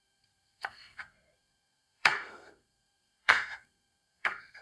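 Chef's knife slicing green bell pepper on a wooden cutting board: about five separate knocks of the blade hitting the board, roughly a second apart, with unsteady spacing.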